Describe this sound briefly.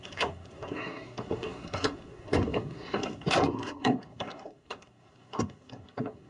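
Irregular clicks, taps and rubbing of brass plumbing fittings being handled and screwed onto a tankless water heater's small tank by hand, with occasional sharper metal knocks.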